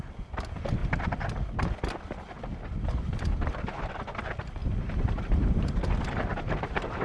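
Commencal downhill mountain bike clattering over rock at speed: many sharp knocks and rattles in quick, uneven succession as the tyres and bike hit the rocky trail, over a low rumble of wind on the microphone.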